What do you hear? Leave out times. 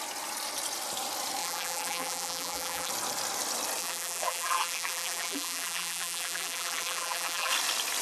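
Cod fillets frying in olive oil in a cast iron skillet: a steady sizzle.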